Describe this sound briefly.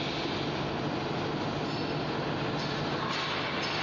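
VMC1600 vertical CNC machining centre running through a program, with the spindle, axis drives and tool on the work making a steady, dense machine noise.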